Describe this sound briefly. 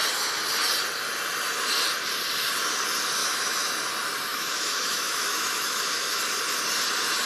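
Steady hiss of a gas welding torch's flame playing on a cast iron casting being heated and brazed, swelling slightly now and then.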